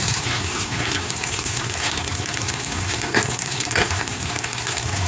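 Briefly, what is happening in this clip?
Mushrooms boiling in a pot on a gas burner.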